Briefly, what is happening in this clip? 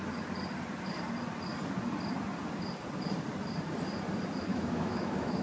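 Crickets chirping faintly in a steady run of evenly spaced high chirps, over a low murmur.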